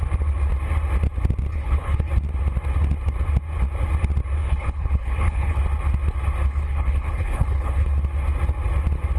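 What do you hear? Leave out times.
Steady, loud rumble of wind buffeting a bicycle-mounted camera's microphone while riding at speed, mixed with road noise from the bike.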